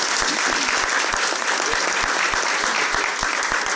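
An audience applauding: many hands clapping in a steady, even patter.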